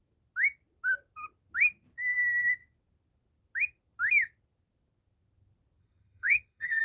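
Male cockatiel whistling: a quick run of short rising whistles, then a held note about two seconds in, two more rising whistles about halfway through, and a rising whistle followed by a held note near the end.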